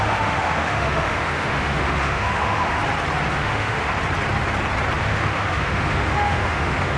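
Steady hiss of rain over a low droning hum, with a few faint wavering tones now and then.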